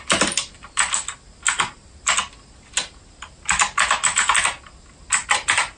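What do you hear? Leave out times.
Fast typing on a Leobog K21 mechanical keyboard with clicky blue switches: dense runs of sharp keystroke clicks broken by short pauses.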